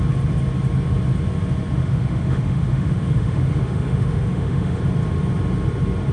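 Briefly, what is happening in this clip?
Steady cabin noise inside an Embraer E175 taxiing after landing, its GE CF34-8E turbofans near idle: a loud, even low rumble with a few faint steady whining tones above it.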